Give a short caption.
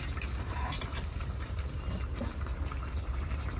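Rice liquor poured from a plastic jug into a small glass.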